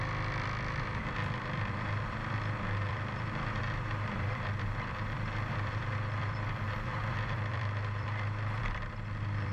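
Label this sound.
lawn tractor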